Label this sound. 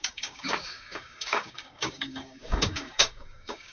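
clatter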